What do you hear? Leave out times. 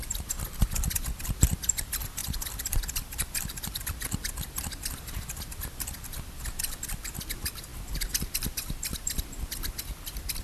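Rapid, continuous snipping of metal barber scissors and white plastic-handled scissors worked right at the microphone, a fast run of crisp little clicks with no pause.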